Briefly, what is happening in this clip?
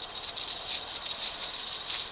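Crickets chirping steadily at night over a background hiss, with a few faint ticks.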